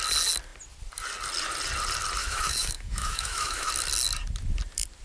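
Fishing reel being cranked to bring in a hooked fish, its gears whirring in a steady rattle with a few short pauses.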